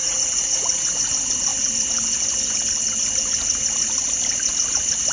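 Creek water flowing and trickling steadily, with a high, fast-pulsing trill running continuously above it.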